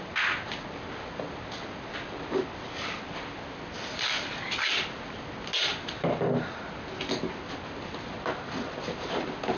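Black gaffer tape being pulled off the roll and torn in several short ripping bursts, the loudest tear coming about six seconds in, with light handling of a cardboard box in between.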